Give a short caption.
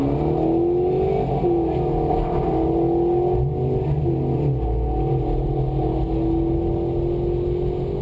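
Ford SVT Cobra Mustang V8 heard from inside the car, revving and accelerating hard. The engine note climbs in pitch again and again, dropping back between climbs as at gear changes.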